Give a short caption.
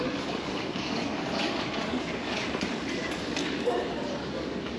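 Street ambience in a pedestrian lane: passers-by talking over a steady low rumble, with a few short clicks.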